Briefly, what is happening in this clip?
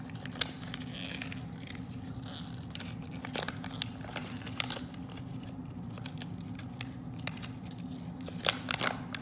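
Folded paper leaflet being handled and unfolded.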